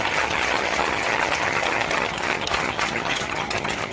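A congregation applauding: many hands clapping together in a dense, steady patter.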